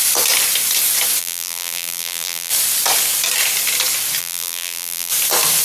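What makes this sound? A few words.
frying food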